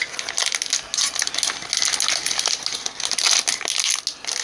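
Crinkly Twozies blind-bag wrapper crumpling and crackling in the hand as the toy box inside is pulled out, in quick irregular crackles.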